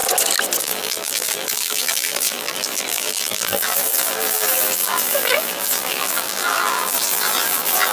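Water from a garden hose splashing and spattering irregularly onto the floor of an empty concrete-bottomed tank, heard as scattered clicks and drips over a light hiss. A brief whining animal call comes near the end.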